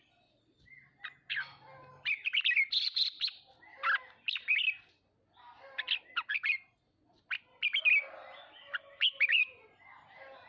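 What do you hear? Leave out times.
Red-whiskered bulbul singing and chattering: quick bursts of bright, warbled chirping phrases with short pauses between them, the bulbul's excited challenge chatter.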